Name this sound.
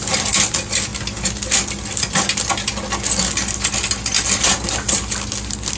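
plastic bag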